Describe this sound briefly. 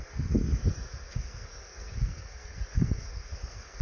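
Wind gusting over the microphone.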